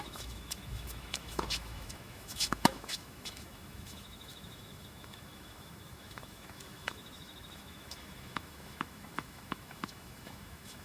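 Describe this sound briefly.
Tennis rally on a hard court.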